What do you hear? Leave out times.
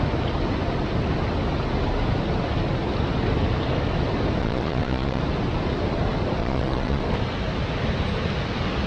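Fast water rushing over rocks in a creek's rapids and down a waterfall: a steady, even rushing noise with no break.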